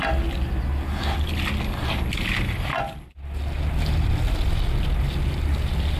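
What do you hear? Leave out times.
A squeegee pushed across a soaked rug, swishing water off it with scrapes and two sharp knocks.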